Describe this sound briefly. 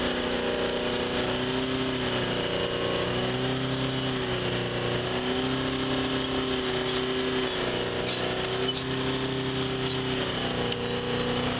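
1977 Koehring 700 wheel trencher's engine running steadily under load while the digging wheel cuts a trench.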